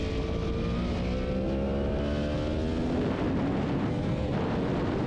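Yamaha R1's crossplane inline-four engine pulling hard under acceleration, its pitch climbing steadily and then breaking off about three seconds in as it shifts up.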